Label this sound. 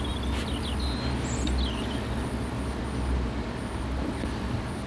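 birds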